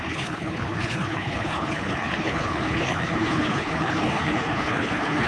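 Rubber-tyred Paris Métro Line 6 train running across the steel Bir-Hakeim viaduct, a steady noise with a faint hum that grows a little louder about two and a half seconds in.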